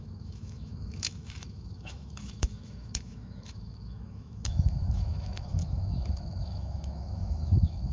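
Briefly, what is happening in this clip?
Dry twigs and sticks snapping and knocking as they are broken and laid onto a small kindling fire: a few sharp cracks.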